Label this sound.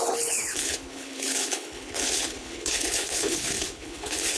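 welder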